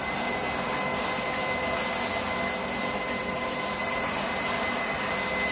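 Handheld shower head spraying water onto a wet puppy's coat in a bathtub to rinse out shampoo: a steady rushing hiss with a faint steady whine under it.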